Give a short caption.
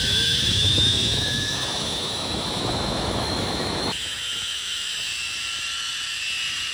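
Zip-line trolley pulleys whirring along the cable in a high whine.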